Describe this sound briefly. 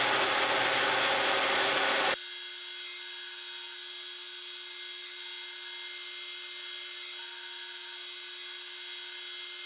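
Milling machine spindle running as a small end mill cuts a slot in a block of purple hardwood, a steady whirring cutting noise.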